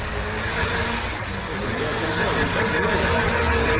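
Car engine revving under load as it climbs a dirt hill, its pitch rising and falling over and over.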